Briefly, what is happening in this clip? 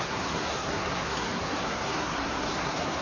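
Steady rain falling on a surface, an even hiss with scattered drop ticks.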